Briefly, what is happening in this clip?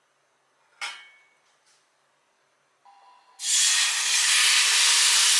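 Food dropped into a hot oiled pan.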